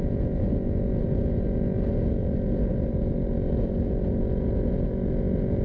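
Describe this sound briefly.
Motorcycle engine running at a steady highway cruise, heard from the rider's seat.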